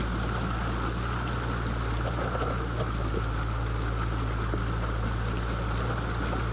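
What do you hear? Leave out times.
Muddy water rushing and churning through a hand-made breach in a beaver dam as the pond drains.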